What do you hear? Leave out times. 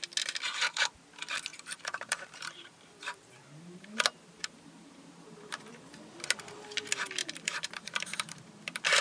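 Fabric being handled and arranged at a sewing machine: scattered clicks and taps with rustling.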